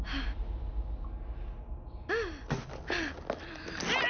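A young woman's breathing and gasps: two sharp breaths at the start, then a few short gasps falling in pitch in the second half, over a steady low rumble.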